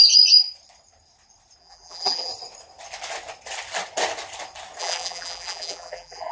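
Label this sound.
bird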